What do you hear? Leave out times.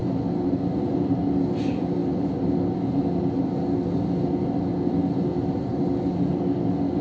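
Steady hum of an electric train standing at a platform, heard from inside the driver's cab.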